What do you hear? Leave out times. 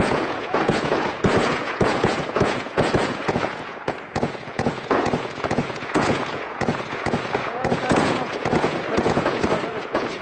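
Heavy small-arms fire in a battle: rapid gunshots and bursts of automatic fire following one another without a break, some louder and some fainter.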